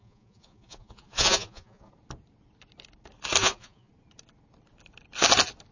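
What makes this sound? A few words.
impact driver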